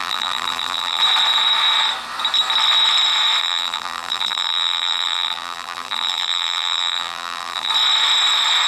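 Bench grinder grinding down the end of a steel tube held against the side of the wheel. The grinding has a high ring and dips briefly about every second and a half.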